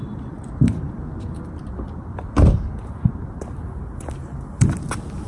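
Four dull thumps over a steady background hiss, the loudest about two seconds in.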